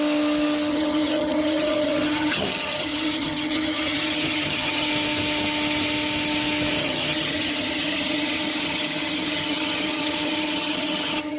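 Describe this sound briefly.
Spindle of an EagleTec ET-1500HW CNC wood router whining steadily as a long end mill cuts a curve through 90 mm thick solid wood, with the rough noise of the cut under the whine.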